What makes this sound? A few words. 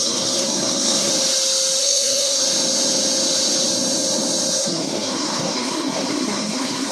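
shop vacuum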